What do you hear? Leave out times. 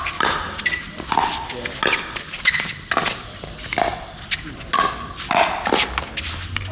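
Pickleball paddles striking a hard plastic pickleball in doubles rallies.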